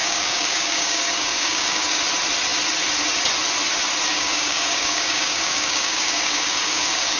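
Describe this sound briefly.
Sawmill saw running steadily, a loud continuous machine noise with a strong high-pitched hiss that does not change.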